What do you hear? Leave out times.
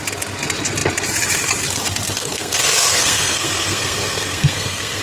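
Chicken and onions sizzling in hot oil in a pan, the sizzle swelling in several stretches, with a metal spatula scraping and knocking against the pan.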